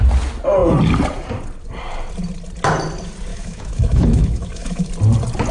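Bathwater sloshing and gurgling in a bathtub as a person shifts in it, with irregular low splashes.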